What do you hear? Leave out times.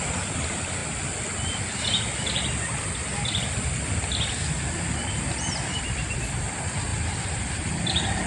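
Water flowing steadily in a small irrigation ditch, a continuous rushing that grows a little fainter over time.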